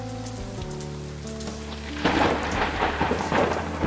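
Rain falling steadily, with a crackling peal of thunder breaking in about two seconds in and rolling on for about two seconds before easing.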